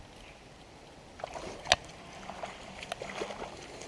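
Spinning reel being cranked, a faint steady whir with scattered ticks, as a hooked bass is reeled in. One sharp knock about two seconds in.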